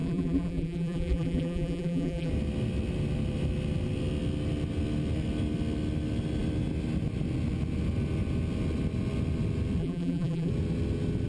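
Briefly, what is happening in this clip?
KTM RC200's single-cylinder four-stroke engine pulling under acceleration, its pitch rising.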